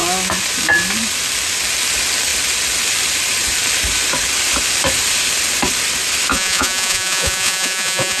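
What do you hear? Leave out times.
Diced mushrooms and green peas sizzling in oil in a nonstick frying pan as they are stir-fried with a wooden spatula. The sizzle is a steady hiss, broken by sharp clicks where the spatula knocks against the pan.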